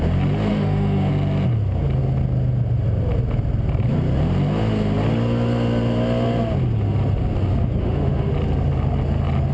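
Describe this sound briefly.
Arctic Cat Wildcat 1000X side-by-side's V-twin engine running hard, its pitch rising and falling over and over as the throttle is worked. Steady noise from the tires on the gravel runs under it.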